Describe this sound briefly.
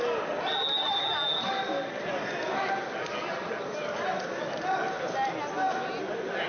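Many voices chattering at once in a large gym hall, a steady crowd murmur with no single speaker standing out.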